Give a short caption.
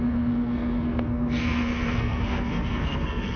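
Low steady rumble inside the wheelhouse of a cargo ship under way.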